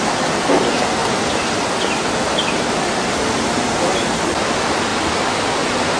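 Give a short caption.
A steady, even rushing noise, like running or falling water, with no rhythm or change, and faint voices in the background.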